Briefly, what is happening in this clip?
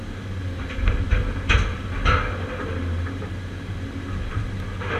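Caterpillar 345C excavator's diesel engine running steadily, heard from inside the cab.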